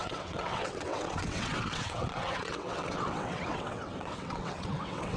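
Skateboard wheels rolling over a concrete bowl: a continuous rolling rumble with scattered sharp clicks and clacks.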